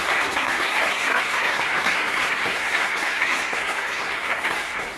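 Audience applauding, many people clapping at once, the applause dying away near the end.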